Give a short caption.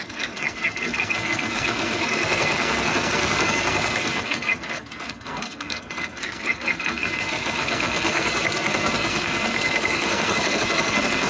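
Six-needle embroidery machine stitching an appliqué, a fast even rattle of needle strokes.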